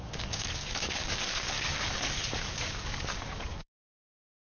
Plants rustling
Cup dragged through a bunch of plants. Rustling leaves, sound deep, similar to fire or wind, bending, twigs brushed. Recorded with a zoom H6 recorder/ microphone on stereo. Recorded in South Africa Centurion Southdowns estate. This was recorded for my college assignment.
brushing, bush, field, field-recording, fire, foliage, forest, leaf, leaves, nature, OWI, plants, plants-rustling, rustle, rustling, storm, tree, trees, twig, wind